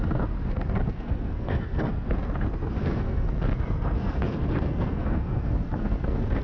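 Wind buffeting the microphone of a GoPro Hero7 White action camera while cycling: a loud, continuous rumble that flutters in strength.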